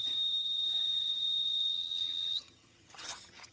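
A steady, single high-pitched tone, held evenly and then cut off about two and a half seconds in with a slight upward flick at the end. A short noise follows about three seconds in.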